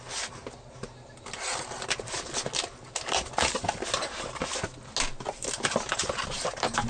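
Cardboard shipping box being opened by hand: packing tape cut and torn, flaps folded back, with scattered rustling and a few sharp knocks, the loudest a little over three seconds in.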